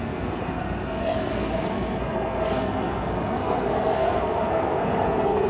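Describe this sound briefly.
WMATA Metro Breda/Alstom rehab rail car running through a tunnel: steady wheel-on-rail rumble.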